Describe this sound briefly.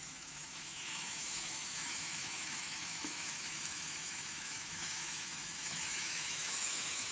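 Chicken thighs marinated in sukiyaki sauce sizzling as they fry in a hot nonstick pan. The sizzle starts suddenly as the first piece goes in and gets louder in steps as more pieces are added.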